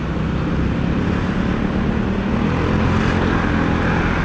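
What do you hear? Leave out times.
Motorcycle engine running at low, steady speed with road and traffic noise around it, recorded from the rider's own bike as it rolls through slow city traffic.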